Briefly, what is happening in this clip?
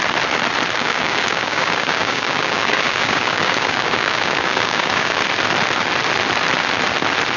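Steady monsoon rain falling, an even unbroken hiss.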